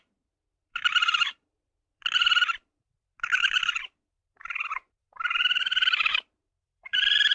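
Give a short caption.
Weasel calling over and over.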